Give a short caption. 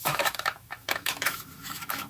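Small paperboard box and its packaging being handled: irregular rustles, scrapes and light knocks.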